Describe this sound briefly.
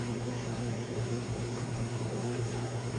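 Steady low hum under a faint even hiss: room tone, with no distinct knocks or clicks.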